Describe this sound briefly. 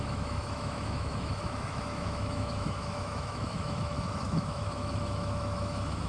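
A 1999 GMC C7500 grain truck's engine running steadily at low speed as the truck creeps across the yard, a constant low drone.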